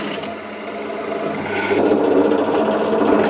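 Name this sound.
drill press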